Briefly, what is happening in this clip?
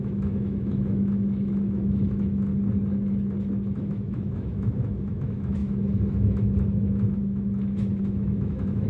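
Passenger train running with a steady rumble and a constant low hum.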